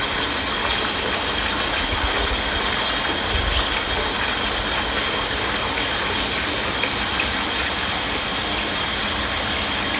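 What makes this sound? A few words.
background noise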